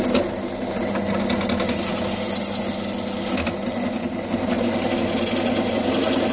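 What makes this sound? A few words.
drill press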